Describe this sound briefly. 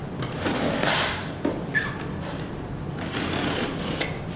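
A cardboard shipping box being unpacked: a utility knife cutting the packing tape, the flaps pulled open, and crumpled brown kraft packing paper rustling as it is pulled out.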